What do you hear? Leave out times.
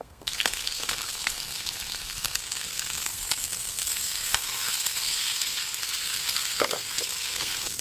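A steak searing in butter in a cast-iron pan over a wood fire: a loud, steady sizzle.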